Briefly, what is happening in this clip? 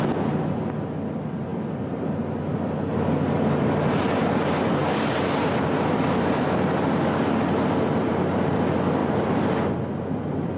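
Steady engine and propeller drone with loud wind rush, heard inside the cabin of an Ikarus ultralight in flight.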